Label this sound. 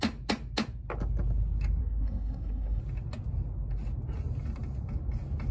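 hammer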